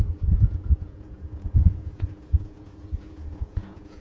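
Irregular low thumps and rumbling, the loudest a little under two seconds in: handling noise from the camera as it is picked up and moved.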